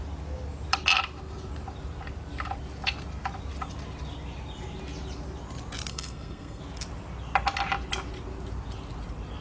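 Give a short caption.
Scattered light metal clicks and taps as new steel bolts are handled and started by hand into the transmission bell housing.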